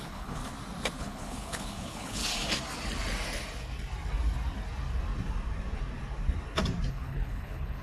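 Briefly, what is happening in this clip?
Road traffic on a wet street.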